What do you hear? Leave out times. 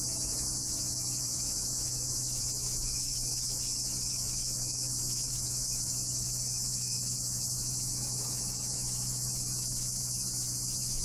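A chorus of cicadas singing in a steady, high-pitched buzz, with a low steady hum underneath.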